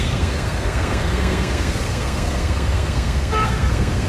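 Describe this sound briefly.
City street traffic: a steady low rumble of passing vehicles.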